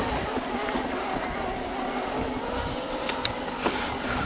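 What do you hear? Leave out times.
Specialized Turbo Levo e-bike's mid-drive motor whining steadily under pedal assist, its pitch wavering slightly with cadence. Frequent low knocks and rumble come from the tyres over the stony trail.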